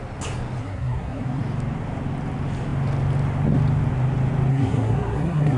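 A motor running with a steady low hum, growing gradually louder.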